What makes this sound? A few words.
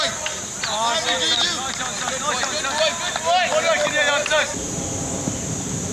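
cricket bat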